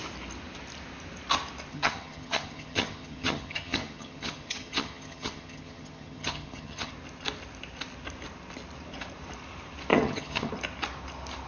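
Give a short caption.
A person eating with chopsticks from ceramic bowls: light clicks of chopsticks against the bowls and quiet chewing.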